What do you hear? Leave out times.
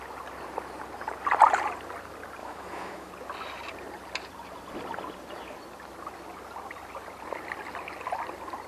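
Bursts of water splashing as a hooked trout is brought to hand and handled at the surface.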